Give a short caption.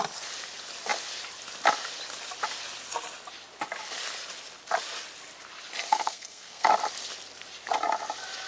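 A rake dragged through dry, spiky chestnut burrs, loose chestnuts and fallen leaves, making scraping, rattling strokes.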